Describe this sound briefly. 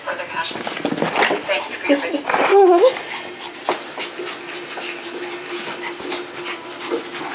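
A dog and a puppy playing with a rope toy: scuffling and light clicks of paws and toy.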